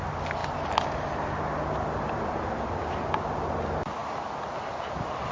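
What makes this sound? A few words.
wind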